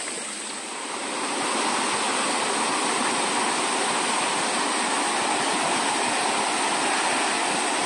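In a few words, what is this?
water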